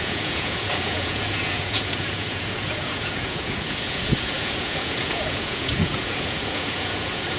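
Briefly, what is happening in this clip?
Steady, even hiss of outdoor background noise.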